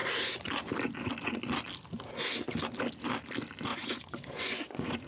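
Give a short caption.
Close-miked eating: Chapagetti black-bean instant noodles wrapped in spicy kimchi, slurped up in several loud pulls, with wet chewing and smacking between them.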